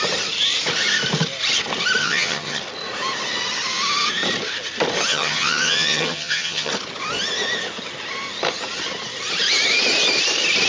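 Electric motors and drivetrains of Losi LMT radio-control monster trucks whining, rising and falling in pitch as the trucks accelerate and slow on a dirt track, over a steady hiss of tyres on dirt. Several sharp knocks come through as the trucks land and hit the ramps.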